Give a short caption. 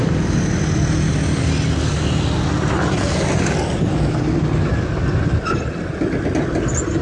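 Road traffic passing: heavy tanker trucks and smaller vehicles such as a motor tricycle, their engines making a steady low drone.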